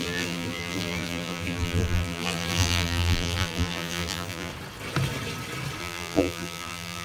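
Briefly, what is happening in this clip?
Dyed water poured from a plastic measuring jug through a plastic funnel into a plastic jerry can holding petrol.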